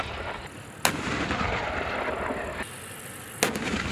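A T-34 tank running with a heavy low rumble, broken by two sharp blasts, about a second in and again near the end, each followed by a long roar of noise.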